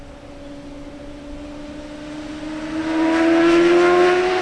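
Suzuki GSX-S750's inline-four engine with a Yoshimura AT2 slip-on exhaust running at steady revs. The pitch creeps up and it grows louder over the last couple of seconds, then the pitch and level drop just before the end.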